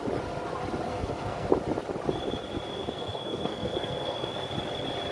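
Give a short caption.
Wind on the microphone over the low, steady rumble of a Star Ferry under way across the harbour.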